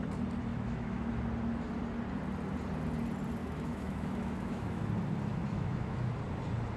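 City street traffic: a steady rumble of vehicle engines passing by.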